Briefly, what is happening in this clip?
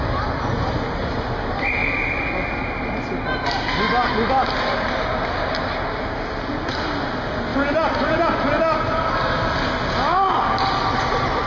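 Ice hockey game sounds in an echoing ice arena: sticks and puck clacking on the ice and boards.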